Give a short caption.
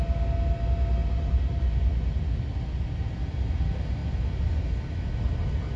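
Running noise heard inside a Type 72 electric multiple unit: a steady low rumble from the wheels and running gear.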